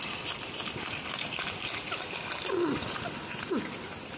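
Two porcupines eating peanuts, with a steady run of sharp clicks and crunches as they chew, and three short whines that drop in pitch in the second half. The whines are the sound of the pair squabbling over the food.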